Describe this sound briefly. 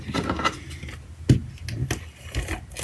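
Cardstock handled and shifted on a wooden tabletop: soft paper rustles and light taps.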